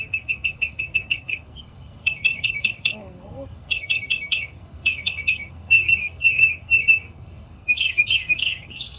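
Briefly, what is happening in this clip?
Small songbirds chirping and singing, with short repeated phrases, fast trills and quick downward-sweeping notes following one another.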